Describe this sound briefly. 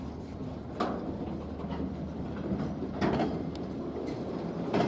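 Freight train of open-top gondola wagons rolling past, steady rumble with the wheels clacking over rail joints at uneven intervals. Brief high-pitched wheel squeals come now and then.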